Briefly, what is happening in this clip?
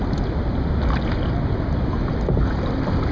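Water lapping and splashing at a kayak's hull as it is paddled, over a steady low rumble.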